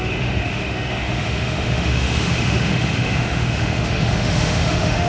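Diesel engines of cargo barges running at low speed as the barges slowly squeeze past one another: a steady low drone.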